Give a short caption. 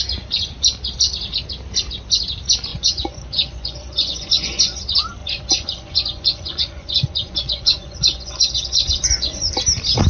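Baya weaver colony at its hanging woven nests: many birds chirping together in a rapid, unbroken chatter of short, high notes.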